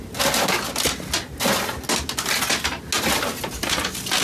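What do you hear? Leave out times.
Paper rustling and crinkling in irregular bursts as folded paper airplanes and sheets of paper are handled and rummaged through in a box.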